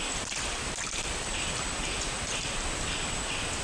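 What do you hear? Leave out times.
Rainforest creek ambience.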